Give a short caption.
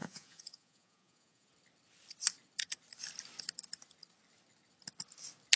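Short, faint bursts of typing on a computer keyboard.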